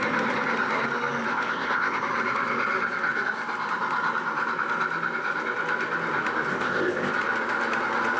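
O scale model steam locomotive and its train rolling past on two-rail track, wheels running steadily on the rails with light clicking, over background chatter of people talking.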